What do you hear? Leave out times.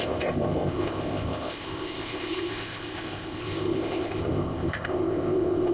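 Metal spatula stirring and scraping pandan leaves and aromatics frying in oil in a large steel pot, with sizzling and frequent sharp knocks of the spatula against the pot.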